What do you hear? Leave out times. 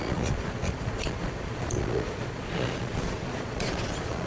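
Large tailor's shears cutting suit wool, quiet apart from four sharp clicks of the blades.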